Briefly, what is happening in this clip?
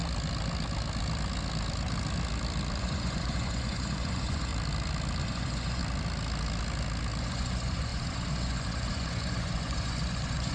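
Farmall M tractor's four-cylinder engine idling steadily, with no revving.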